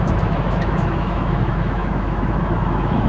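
Steady road and tyre noise inside a car's cabin while it drives at highway speed.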